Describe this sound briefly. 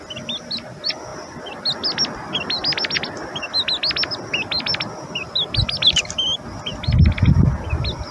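Grey partridge calling: many short, high calls in quick runs, over a faint hiss.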